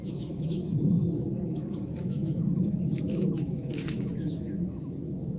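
Rural outdoor ambience: faint birds chirping over a steady low rumble on the phone's microphone, with a few short rustles a little past the middle.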